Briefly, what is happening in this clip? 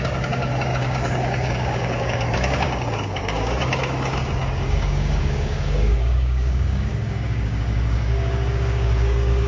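Heavy diesel earthmoving machinery running steadily.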